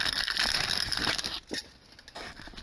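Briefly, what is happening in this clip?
Yu-Gi-Oh! trading cards being handled and flicked through one by one, with many small card clicks and slaps.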